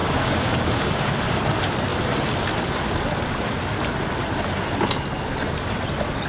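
Yamaha outboard motor on a small flats skiff idling as the boat moves slowly past: a low, steady engine hum under steady wind noise on the microphone.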